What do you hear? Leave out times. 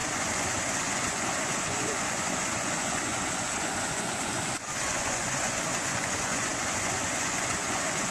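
Steady rushing of water from a waterfall and the stream below it.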